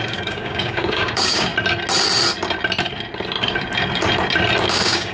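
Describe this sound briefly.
Glass marbles rolling down a carved wooden serpentine track, rattling and clicking against the wooden groove walls in a continuous stream of small knocks.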